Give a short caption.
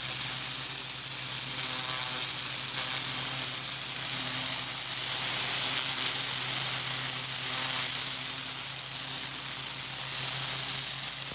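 Pressure washer jet blasting a concrete walkway at close range, cleaning off grime: a loud, steady hiss of spray with a steady low hum beneath it.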